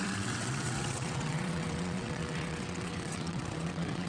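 Propeller and motor of a large RC P-47 Thunderbolt model plane at high power as it takes off and climbs away. A steady drone whose pitch drops slightly about halfway through.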